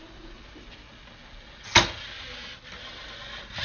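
LEGO Mindstorms robot's small electric motors running with a low, steady whir. A single sharp click comes about two seconds in.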